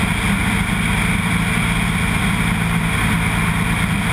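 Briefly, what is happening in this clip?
Single-engine floatplane's piston engine and propeller droning steadily in cruise flight, with air rushing past a mic mounted outside the aircraft.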